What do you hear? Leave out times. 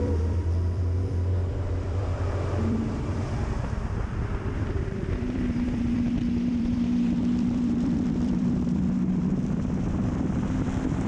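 Mercury Racing 400R outboard on a bass boat accelerating hard from low speed up to high speed.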